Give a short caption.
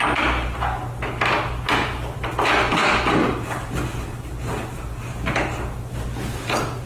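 Hard plastic parts knocking, scraping and clicking as a Power-Pole Micro anchor is fitted onto its mounting bracket.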